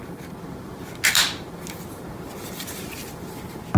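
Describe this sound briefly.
Olympus Mju Zoom Wide 80 compact 35mm film camera being operated in the hands: a few sharp clicks.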